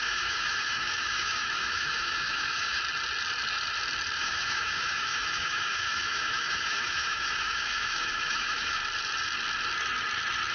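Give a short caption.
Small gas soldering torch burning with a steady hiss while silver solder is heated on a silver ring.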